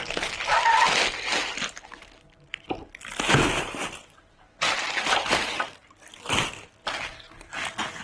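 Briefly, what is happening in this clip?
Crinkling and rustling of clear plastic bags as hands rummage through a box of bagged small toys, with light clicks of the hard plastic toys knocking together. The sound comes in bursts with short pauses between them.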